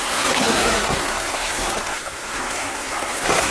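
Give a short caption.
Small lake waves washing in over a pebble and cobble shore.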